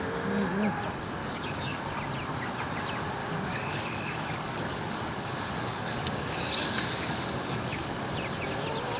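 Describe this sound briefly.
Chickens, red hens and young chicks, making low clucks and scattered short high peeping chirps over a steady outdoor background hiss.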